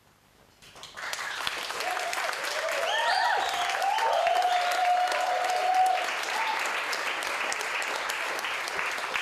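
An audience breaks into applause about half a second in, with voices whooping and cheering over the clapping.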